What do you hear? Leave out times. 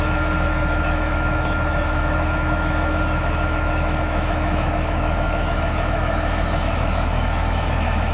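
Tractor engine running steadily while pulling a disk harrow through a field, a constant low drone with no change in speed.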